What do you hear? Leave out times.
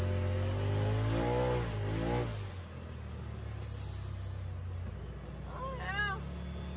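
Side-by-side UTV engine running under way, its note rising gently as it pulls.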